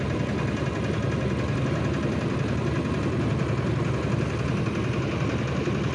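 Railway motor trolley running along the track, its engine going steadily and loudly.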